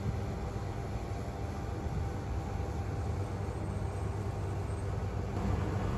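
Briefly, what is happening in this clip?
A bulk carrier's diesel engine and onboard machinery running close by, a steady low hum with constant tones.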